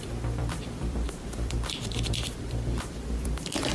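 Small, sharp clicks from handling a latching push-button switch from an amplifier, its spring-loaded plunger and plastic body clicking, then a short clatter as the switch is put down on the work surface near the end.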